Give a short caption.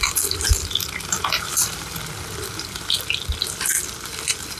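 Meat sizzling loudly in a frying pan over a wood-fired hobo stove.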